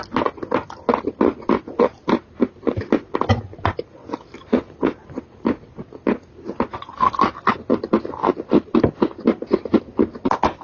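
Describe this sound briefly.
Biting and chewing pieces of edible chalk and clay: runs of sharp, irregular crunches with short pauses between bites.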